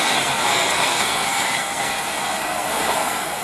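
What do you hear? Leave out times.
Avanti West Coast Class 390 Pendolino electric train passing at speed.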